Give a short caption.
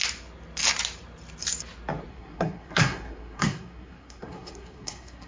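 Kitchen prep sounds: scattered clicks and knocks of utensils against dishes.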